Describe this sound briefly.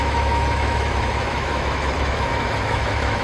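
CAT 3406E inline-six diesel in a 1997 Peterbilt 379EXHD idling steadily.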